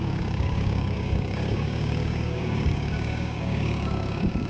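John Deere 5050D tractor's three-cylinder diesel engine running steadily while it pulls a rotavator through the flooded paddy field.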